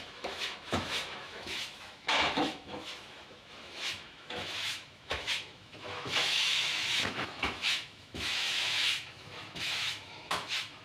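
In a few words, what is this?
grout float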